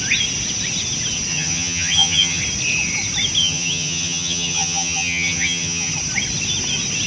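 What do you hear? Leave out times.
Outdoor bush ambience: a dense, continuous chorus of short high chirps from many small birds, over a steady high-pitched insect drone.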